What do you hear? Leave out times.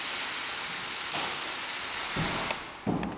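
Electric arc welding.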